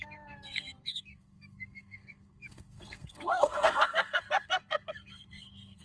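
Chickens clucking and chirping softly, then a loud flurry of wing flapping and squawking from about three seconds in as a hen flies up and lands on a small child's head.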